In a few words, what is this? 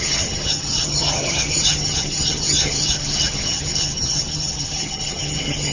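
sharpening stone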